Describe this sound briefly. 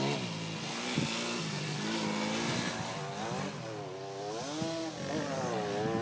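Off-road motorcycle engines, a Yamaha WR250F among them, revving up and down as the bikes ride past, the pitch rising and falling again and again.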